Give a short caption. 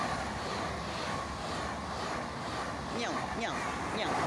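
TGV high-speed train passing close along a platform at speed: a steady rush of air and wheel noise.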